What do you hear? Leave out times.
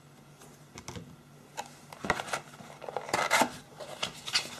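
Cardboard packaging insert of a phone box being handled and pulled open.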